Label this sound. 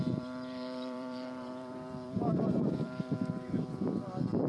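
RC plane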